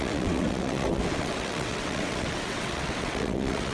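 Wind buffeting the microphone outdoors, heard as a low rumble over a steady hiss, with two brief stronger gusts, about a second in and near the end.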